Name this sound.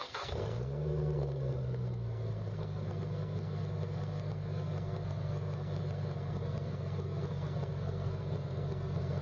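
car exhaust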